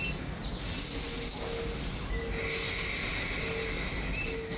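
Slow ujjayi breathing: a few audible breaths drawn through a narrowed throat, each a soft hiss about a second long. A faint steady tone comes and goes beneath it.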